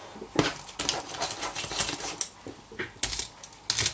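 Tea lights in thin aluminium cups being picked up, turned and set down against each other on a craft mat: scattered light clicks and clinks at irregular spacing.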